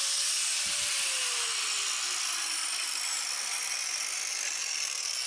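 Angle grinder with a grinding disc cutting into a cast-iron grill grate to widen a slot: a steady grinding hiss, with the motor's whine dropping in pitch about a second in.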